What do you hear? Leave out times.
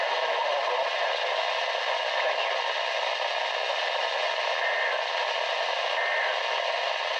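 Steady static hiss from a Midland weather alert radio's speaker, with no voice coming through.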